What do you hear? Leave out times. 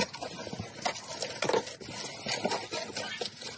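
Cardboard shipping box being opened and unpacked by hand.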